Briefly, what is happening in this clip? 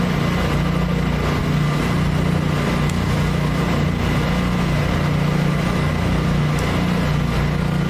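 Pressure washer's engine running steadily at a constant speed.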